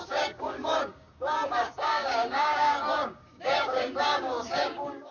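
Crowd of protesters chanting a slogan together, in repeated phrases of about a second and a half with short pauses between them.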